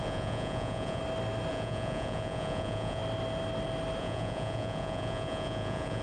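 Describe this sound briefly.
Helicopter cabin noise in flight: the turbine engines and rotors make a steady drone with a strong low hum and several constant whining tones.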